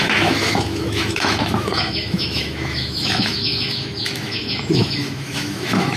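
A clear plastic jar knocks and scrapes on a concrete floor as an Indian cobra (Naja naja) is guided up into it, its coils rustling against the plastic. There are sharp knocks just after the start and at about a second and a half, and lighter ones later.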